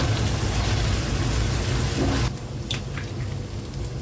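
Minced beef sizzling loudly in hot oil in a frying pan as it is stirred with a wooden spoon. About two and a half seconds in, the sizzle drops to a quieter level, with a light click shortly after.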